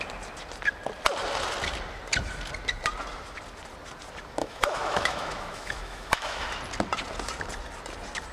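Badminton rally: rackets strike the shuttlecock with sharp hits about once a second, and shoes squeak briefly on the court floor between the shots.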